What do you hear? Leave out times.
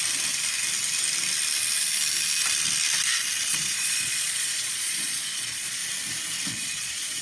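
Motorised toy model of a Krauss steam locomotive on plastic track: a steady whirr of its small electric motor and gears.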